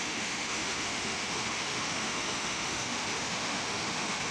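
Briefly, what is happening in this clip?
Small waterfall cascading between rocks: a steady, unbroken rush of falling water.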